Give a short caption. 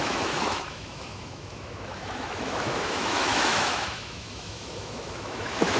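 Small waves breaking and washing up a sandy beach.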